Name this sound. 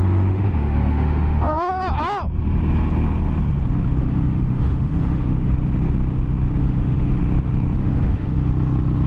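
motorcycle engine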